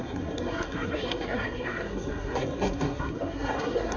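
Voices of people talking nearby, with a few short clicks of a fork and knife on a wooden board partway through.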